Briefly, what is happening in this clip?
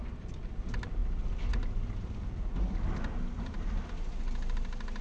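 Car rolling slowly onto a ferry's steel vehicle deck, heard from inside the cabin.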